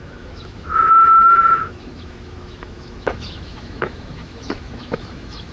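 A person whistles one steady note for about a second, calling a small dog, followed by a few light clicks and taps.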